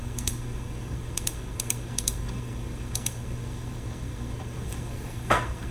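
Scattered computer keyboard keystrokes and mouse clicks, with a quick run of three keystrokes a little after half a second in, over a faint steady low hum.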